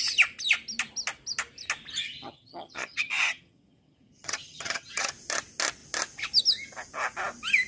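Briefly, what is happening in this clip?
Javan myna calling in a fast, varied run of harsh squawks, sharp clicks and short whistles.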